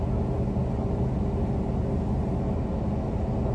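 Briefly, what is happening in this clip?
Crane engine running steadily at an even speed, a low drone with a hum, heard from the operator's cab.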